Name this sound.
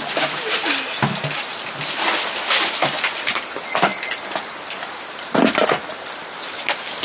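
rooster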